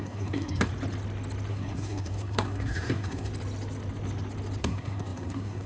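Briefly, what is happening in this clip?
Automatic bottle labeling machine running, with a steady low hum.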